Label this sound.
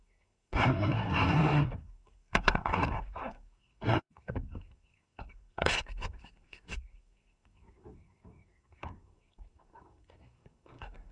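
water splashing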